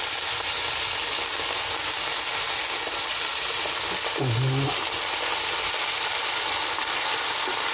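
Sliced onions frying in oil in a pan, sizzling steadily.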